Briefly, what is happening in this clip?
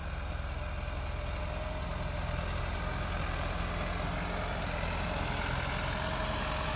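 Massey Ferguson 385 tractor's four-cylinder diesel engine running steadily under load, hauling a fully loaded trolley of earth up a steep climb.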